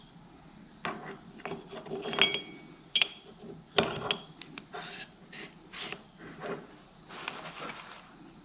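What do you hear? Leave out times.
Metal clicks and clinks of a Skunk2 connecting rod and CP piston being handled and fitted together on a wooden bench.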